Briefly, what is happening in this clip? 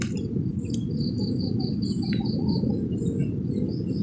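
Outdoor ambience: a run of rapid, high-pitched chirping over a steady low rumble.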